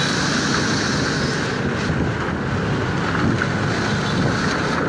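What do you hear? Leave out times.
Wind buffeting the microphone and the steady running of motorbike and truck traffic while riding a motorbike through city traffic.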